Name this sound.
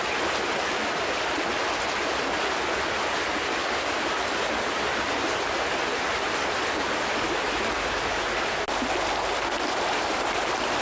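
water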